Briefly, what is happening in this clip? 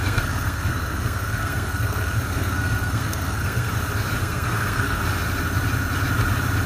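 Motorcycle engine running steadily on the road, with wind rush over the microphone.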